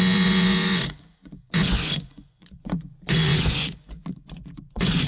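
Pneumatic air chisel hammering in four bursts against the 6.7 Cummins fan clutch nut to shock it loose. The first burst is the longest, about a second, and the later ones are shorter, with a few light clicks between them.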